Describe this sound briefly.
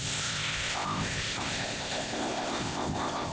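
Prawns sizzling in a hot frying pan.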